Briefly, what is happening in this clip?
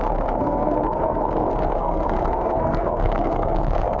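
Bicycle rolling on asphalt.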